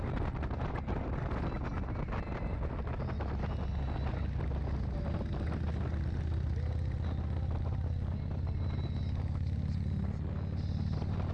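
Motorcycle engine running steadily at cruising speed, a low hum slightly stronger in the middle, with wind buffeting the microphone.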